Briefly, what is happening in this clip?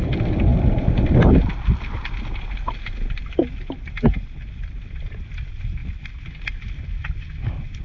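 Underwater sound picked up by a camera.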